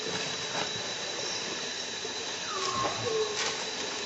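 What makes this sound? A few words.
baby monkey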